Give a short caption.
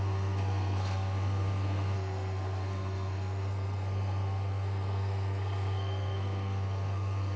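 Bobcat MT100 mini track loader's engine running steadily with a deep hum, while the machine lifts and carries a firewood-filled IBC tote cage.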